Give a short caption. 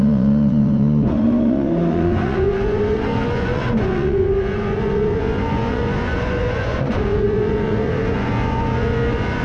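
Holden Torana touring car's V8 engine at racing speed, heard from inside the cockpit. It rises in pitch through the gears with sudden drops at each upshift.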